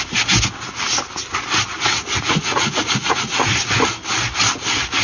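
Sheep's-wool pad scrubbed over tooled leather, working dye into the stamped pattern: faint, quick, irregular rubbing strokes.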